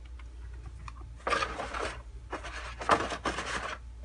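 Handling noise as a small projector in a soft black padded case is moved and set back into a cardboard box: several bursts of rustling and scraping from about one and a half seconds in.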